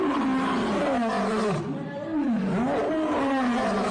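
A lion roaring: a continuous string of drawn-out calls, each rising and falling in pitch, one after another without a break.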